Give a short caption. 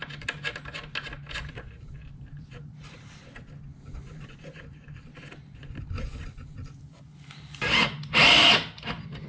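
Wooden battens and small hardware handled against a wooden frame: scattered knocks and clicks of wood on wood.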